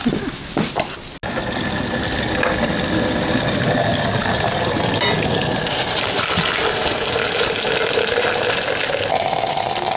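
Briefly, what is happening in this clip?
Hot water poured in a steady stream from a glass electric kettle into a stainless steel french press, the pitch of the pour rising as the press fills.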